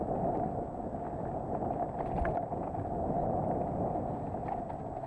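Mountain bike descending a rough dirt singletrack: a steady rumble of wind on the camera microphone and tyres and frame rattling over the trail, with one sharp knock about two and a half seconds in.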